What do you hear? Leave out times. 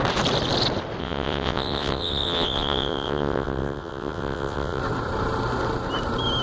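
Motorcycle riding along a rough, patched asphalt road: engine hum under heavy wind rush on the microphone.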